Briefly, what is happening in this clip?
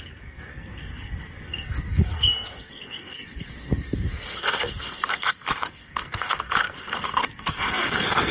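Wooden matches scraped several times against an old matchbox striker strip, which he thinks has rusted.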